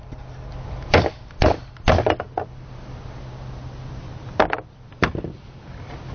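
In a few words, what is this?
wood knocking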